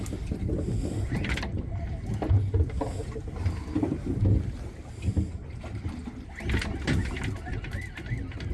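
Steady low rumble of a small boat at sea, with wind on the microphone and a few sharp knocks.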